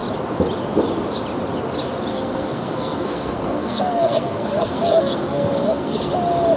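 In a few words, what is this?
birds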